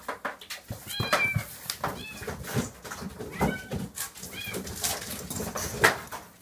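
A kitten mewing in short, high arched squeaks, four of them, while scuffling with a plush toy: soft bumps and scrabbling on the mat throughout, with a sharper knock about five and a half seconds in.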